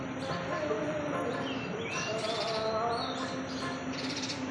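Small birds chirping and twittering, a scatter of short high chirps with a few rising notes.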